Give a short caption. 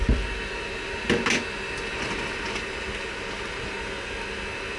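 Handheld heat gun blowing steadily while the final drive housing is heated to fit a frozen bearing.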